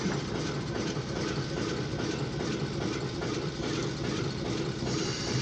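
Oil Creek & Titusville Alco diesel locomotive No. 85 running light past the crossing: a steady diesel rumble with wheel-on-rail noise, muffled through the car's windshield. A short knock comes right at the start.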